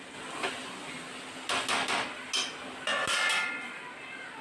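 A long steel spatula knocking and clinking against a stainless steel kadai while stirring okra, with a cluster of sharp metal clanks about one and a half seconds in. Then a ringing metallic clatter as a steel plate is set on the pan as a lid.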